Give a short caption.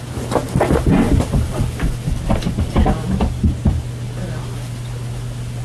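Scattered soft thumps and taps of a dog and a person moving over a carpeted floor, over a steady low hum.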